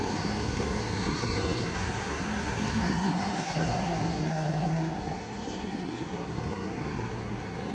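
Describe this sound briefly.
Racing go-kart heard from on board, its motor running hard and rising and falling in pitch as it speeds up and slows through the corners.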